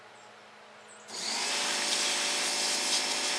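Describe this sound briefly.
4,200 PSI pressure washer running under load, its jet spraying into a pumpkin with a loud, steady hiss and motor hum.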